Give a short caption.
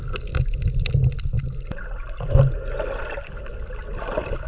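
Underwater sound from a camera held below the surface while snorkelling: a steady low rumble with water sloshing and gurgling.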